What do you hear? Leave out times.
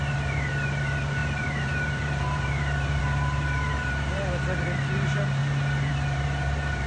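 Diesel engine of a one-third scale Flying Scotsman replica miniature locomotive running steadily, heard from the carriage behind.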